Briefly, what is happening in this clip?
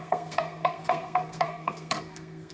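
Cooking-pot clatter and liquid noise from a pan on the stove, over a steady low hum.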